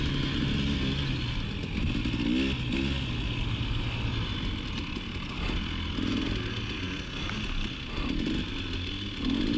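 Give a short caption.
KTM 300 two-stroke dirt bike engine under constant throttle changes, its revs rising and falling again and again as it is ridden over a trail.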